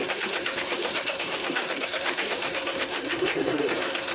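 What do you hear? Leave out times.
Power hammer pounding a glowing hot steel billet in a rapid, even run of blows that stops for short moments several times, over a steady low hum.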